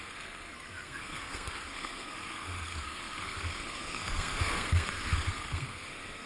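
Rushing whitewater of a river swollen by a dam release, heard from a kayak running the rapids. About four and a half seconds in, the kayak hits a breaking wave and the noise swells, with sharp splashes and thumps of water against the boat, the loudest about five seconds in.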